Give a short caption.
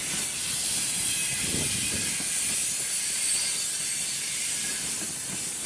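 Freight wagons (tank cars and open gondolas) rolling past close by, with the noise of wheels on rails.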